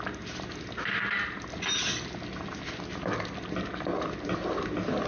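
A wooden spatula stirring and scraping through thick, simmering salsa verde in a nonstick pan, with a couple of sharp clinks about one and two seconds in.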